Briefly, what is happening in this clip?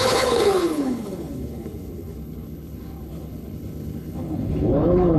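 A car's steady engine and road drone heard from inside the cabin at a constant cruising speed.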